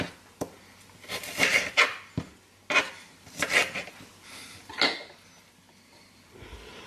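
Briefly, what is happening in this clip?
Kitchen knife sawing through chicken breast and scraping on a cutting board, in irregular strokes: many short scrapes with a few longer runs of sawing.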